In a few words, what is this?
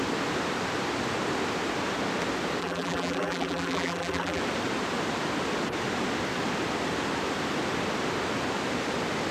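river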